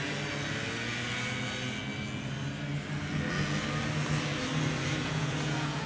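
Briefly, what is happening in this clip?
Several small racing scooter engines running hard together through the corners, several pitches overlapping and rising and falling as the riders accelerate and back off.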